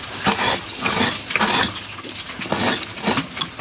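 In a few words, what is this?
coconut grating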